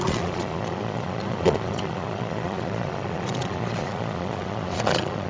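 Steady low hum of background noise, with a few faint clicks and taps as fingers handle a timing belt on the cam sprocket, the sharpest just under one and a half seconds in.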